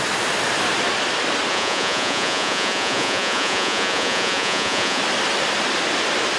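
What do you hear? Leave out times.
A funicular car running on its rails.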